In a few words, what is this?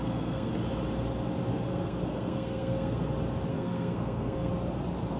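ambient rumble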